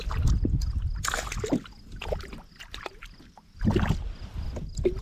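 A small bass being landed on a kayak: splashing at the surface and a run of knocks and rustles against the boat. The two loudest splashes come about a second in and again near four seconds.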